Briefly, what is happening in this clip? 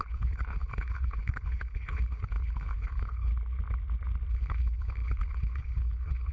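Steady wind rumble on the microphone of a camera riding on a mountain bike, with constant rattling from the bike and its tyres over a rough dirt track.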